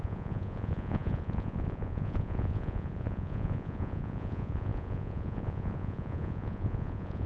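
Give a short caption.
Steady low rumble of wind buffeting the microphone and tyre noise from a car driving at road speed, without a break.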